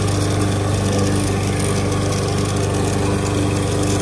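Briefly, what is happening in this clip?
Briggs & Stratton lawn mower engine running steadily at an even speed.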